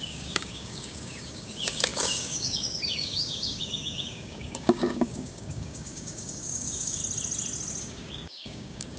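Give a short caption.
Aluminium cooking pot and lid clinking and knocking now and then.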